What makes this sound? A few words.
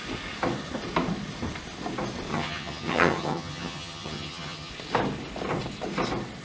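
frying pan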